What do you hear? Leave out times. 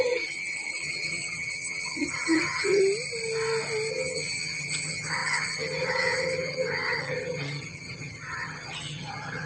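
A person humming a slow, wavering tune in four short phrases with pauses between them, over a steady high-pitched background whine.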